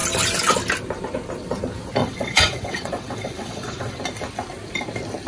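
Liquid poured into a metal saucepan for about the first second. About two and a half seconds in comes one sharp clink. Soft knocks and rustles follow as sliced shiitake mushrooms, carrot strips and other vegetables are tipped from a ceramic plate into the pan.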